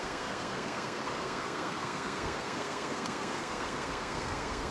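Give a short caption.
River water rushing over rocks in shallow rapids close by, a steady, unbroken wash of flowing water.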